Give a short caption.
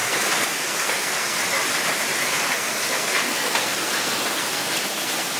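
Torrential rain pouring down, a dense steady hiss with drops splashing on a nearby railing.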